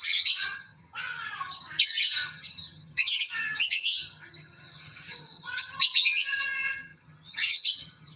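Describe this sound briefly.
Caged lovebird doing its ngekek.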